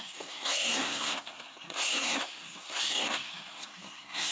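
Corded electric drill boring holes through aluminium window-frame sections with a 3/16-inch bit, in five short bursts about a second apart; each time the motor's whine swings up in pitch and falls away as the trigger is released.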